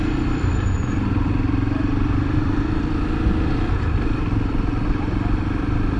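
A 2013 Honda XRE300's single-cylinder engine running steadily at low road speed while riding, heard from the rider's seat.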